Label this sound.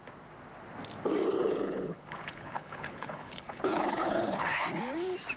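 coyote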